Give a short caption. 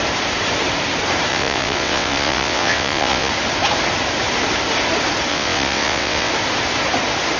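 Steady rain falling, an even, continuous hiss. A few short sharp taps stand out now and then.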